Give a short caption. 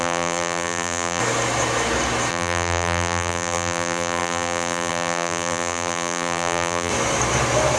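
Metal lathe running steadily, spinning a large round workpiece: a constant machine hum with a faint high whine.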